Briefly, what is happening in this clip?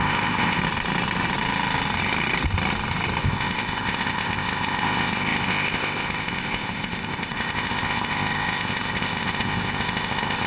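Racing go-kart engine running hard on a dirt oval, heard from a camera mounted on the kart.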